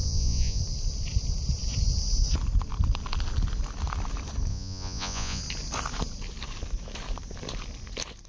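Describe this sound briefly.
Footsteps crunching on sand and gravel, with wind rumbling on the microphone and a steady high-pitched insect drone.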